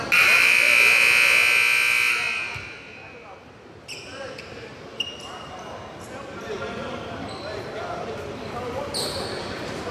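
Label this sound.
buzzer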